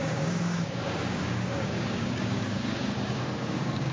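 Engines of several stock cars racing as a pack, blending into one steady drone, with the hiss of tyres throwing spray off a wet track.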